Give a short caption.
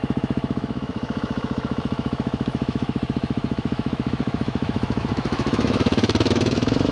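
KTM enduro motorcycle's single-cylinder engine under way.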